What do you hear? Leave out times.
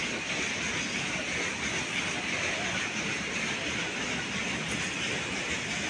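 Train of LPG tank wagons rolling past close by: a loud, steady noise of wheels running on the rails that keeps on without a break.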